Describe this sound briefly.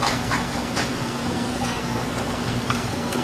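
Metal slotted ladle scraping and clinking against a stainless steel pot while rice cakes are scooped out of syrup, with some sloshing of liquid. Scattered sharp clinks sit over a steady low hum.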